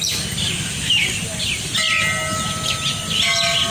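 Small birds chirping throughout. About halfway in, a temple bell is struck and keeps ringing, and it is struck again near the end.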